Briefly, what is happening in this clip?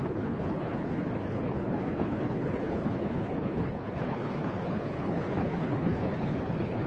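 Pacific Ocean surf breaking offshore, an even, continuous rush of waves with no single crash standing out.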